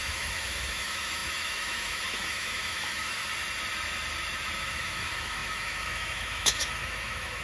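Air hissing steadily out of a car tire through the valve stem with its valve core pulled, the tire deflating; the hiss weakens slightly toward the end. A single sharp click about six and a half seconds in.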